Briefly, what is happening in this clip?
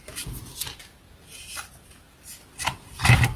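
Plastic casing of a DeWalt 18V XR 4Ah battery pack being handled and fitted back together.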